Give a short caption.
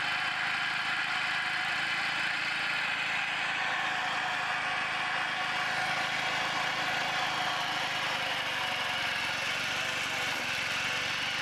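Small gasoline engine of a Mott hammer knife flail mower running steadily under load while the mower cuts tall grass.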